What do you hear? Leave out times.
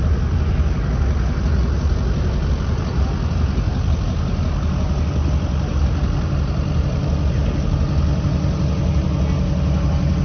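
A truck engine idling steadily with an unbroken low rumble.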